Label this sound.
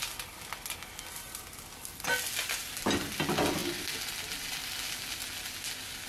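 frying food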